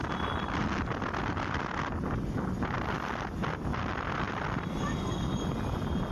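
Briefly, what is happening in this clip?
Wind buffeting the microphone on a moving motorbike, mixed with the low rumble of the engine and tyres.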